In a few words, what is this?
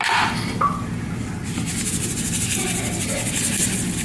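spice shaker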